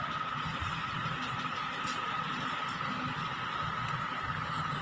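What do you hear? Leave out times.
Steady low rumble and hiss with a steady high-pitched whine over it, a mechanical or traffic-like background noise.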